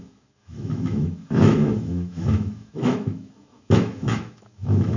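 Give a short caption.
Plastic step stool being pushed and dragged across a wooden cabinet top: a run of irregular scrapes and knocks, some with a low rubbing tone as the plastic feet slide over the wood.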